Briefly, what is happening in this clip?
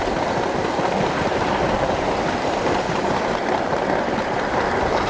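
1-inch-scale Little Engines Pacific live steam locomotive and riding car running on miniature track: a steady rumble of wheels on rail with a few clicks.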